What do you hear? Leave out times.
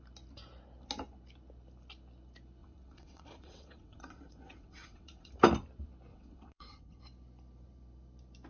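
Metal chopsticks and a spoon clinking and scraping against a ceramic noodle bowl.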